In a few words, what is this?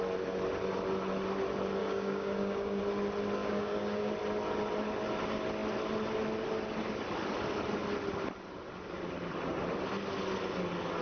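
race car engine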